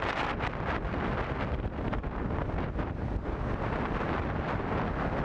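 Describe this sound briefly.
Wind buffeting the camera's microphone on a moving Yamaha Tricity scooter.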